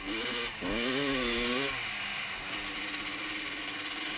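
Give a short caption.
Two-stroke dirt bike engine revving up and down over and over as it is ridden across rough ground.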